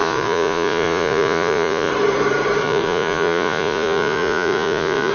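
Handheld hair dryer running steadily: a constant rush of air over a low motor hum.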